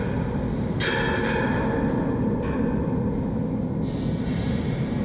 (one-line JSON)
{"title": "construction fence in the wind, Vienna", "date": "2011-08-10 11:50:00", "description": "contact mics on a construction fence", "latitude": "48.22", "longitude": "16.40", "altitude": "158", "timezone": "Europe/Vienna"}